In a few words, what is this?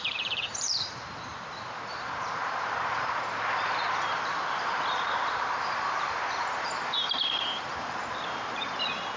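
robin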